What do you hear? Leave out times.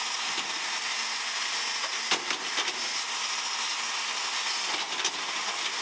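Mack MRU garbage truck with a New Way Mammoth front-loader body running steadily as its hydraulic forks lift a 2-yard steel container over the cab and tip it into the hopper.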